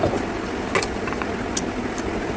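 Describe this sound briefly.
Sewing machine stitching fabric in two runs.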